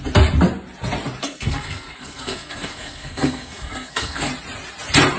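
Letterbox flap in a front door clattering and knocking again and again as a cat hangs from it and pulls at the post, with the loudest bang about four and a half seconds in.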